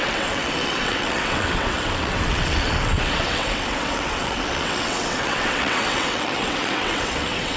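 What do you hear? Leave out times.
Bombardier CRJ regional jet's twin rear-mounted turbofans at taxi power.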